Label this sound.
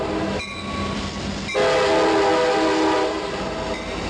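train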